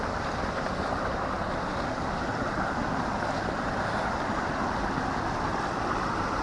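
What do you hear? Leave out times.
Shallow, stony stream rushing over rocks and small cascades, a steady even rush of water.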